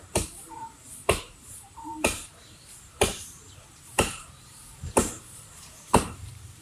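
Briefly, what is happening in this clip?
Axe chopping into a coconut palm trunk by hand.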